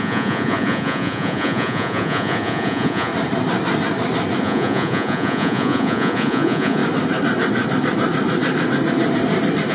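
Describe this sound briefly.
A steam-hauled narrow-gauge train of the Zillertalbahn passing close by, its carriages rolling and clattering over the rails, with steam hiss from the locomotive ahead.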